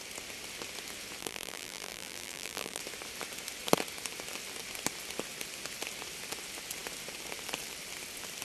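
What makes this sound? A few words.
rain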